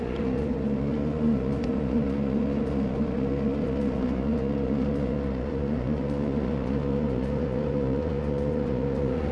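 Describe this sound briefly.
Built 350 cubic-inch Chevy V8 inboard of a 1991 Malibu ski boat running steadily at speed, with water rushing along the hull.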